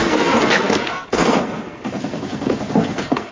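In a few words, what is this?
gunfire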